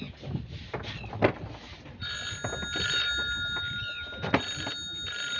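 Mobile phone ringtone ringing, starting about one and a half seconds in: a chord of steady high tones that pulses on and off. A few sharp knocks come before and during it.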